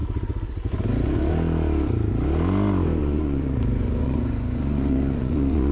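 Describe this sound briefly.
A vehicle engine running hard under load while attempting to climb a slope, its pitch repeatedly rising and falling as it revs.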